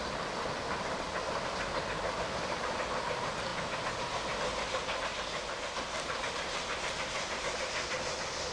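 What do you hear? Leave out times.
Puffing Billy narrow-gauge steam locomotive working a passenger train.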